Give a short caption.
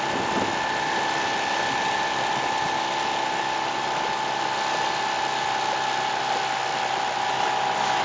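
Tohatsu outboard motor running steadily at speed, a high, even whine over the rush of water from the wake.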